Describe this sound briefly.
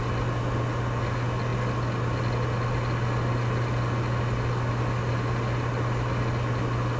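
Steady low hum with a constant hiss behind it, unchanging throughout: background noise of the recording room and microphone.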